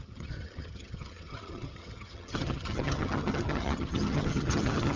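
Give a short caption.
Mountain bike riding down a rough natural trail: tyres rolling over roots and stones, with the bike rattling and clicking.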